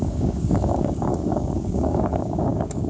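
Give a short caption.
Wind buffeting the microphone, over repeated clicks, knocks and scrapes of a metal hive tool prying a wooden frame loose from a beehive box and lifting it out.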